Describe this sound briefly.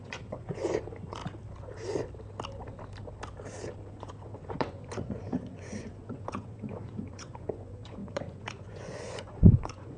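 Close-miked eating: crunchy bites into fried chicken pakoda and chewing, with many small wet mouth clicks and smacks.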